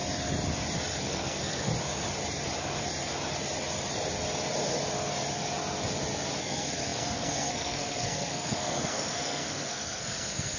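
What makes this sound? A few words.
water spray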